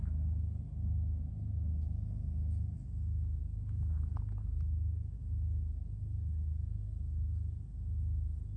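A loud, low mechanical rumble that throbs evenly and steadily, like an engine or machine running, with a few faint clicks over it.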